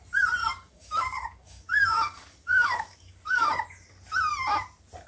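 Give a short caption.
Three-week-old Groenendael puppies whimpering while they nurse.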